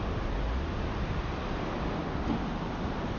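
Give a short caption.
Ocean surf and wind on the microphone.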